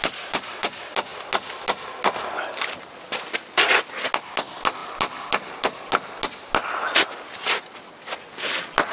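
Nails being hammered into a birch log window frame: a run of sharp, evenly paced strikes at about three a second, a short pause, a second run at the same pace, then a single strike near the end.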